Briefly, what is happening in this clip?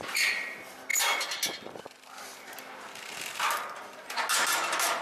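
Zip line trolley and harness hardware being handled, giving a few short metal clanks and rattles.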